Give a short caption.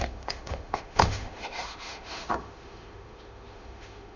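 Scattered wooden knocks and clatter of kitchen work on a wooden board. There is a quick run of knocks early on, a few lighter ones later.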